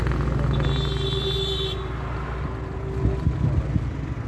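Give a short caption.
Road traffic passing close by: a steady low rumble of vehicles.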